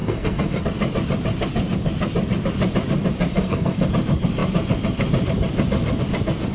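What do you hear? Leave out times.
1947 Baldwin Mikado steam locomotive.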